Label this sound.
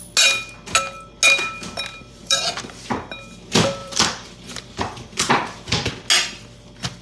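mortar and pestle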